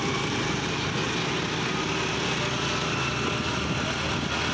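Small motorcycle engine running steadily while riding, heard from the bike itself, with a steady rushing noise of wind and road over it.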